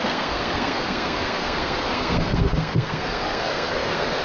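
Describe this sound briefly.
Steady loud rush of river rapids on the Chattooga River, with a few dull low thumps now and then.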